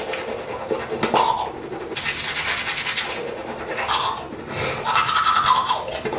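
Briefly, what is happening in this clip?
Teeth being brushed with a manual toothbrush and toothpaste: wet, rapid back-and-forth scrubbing that goes on throughout.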